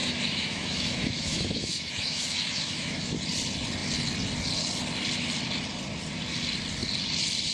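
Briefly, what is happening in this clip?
A self-propelled forage harvester, the Claas Jaguar 980, running at work, chopping standing corn and blowing silage through its spout into a trailer: a steady dense drone with a high hiss.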